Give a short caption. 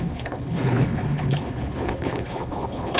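Irregular clicks and light knocks of power cables, plastic connectors and the steel case being handled while cables are pushed into place inside a small computer case, over a low steady hum.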